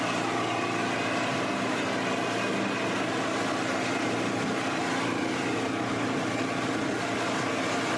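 Motorboat engine running steadily at cruising speed, a constant drone under the rush of water and wind as the hull cuts through the sea.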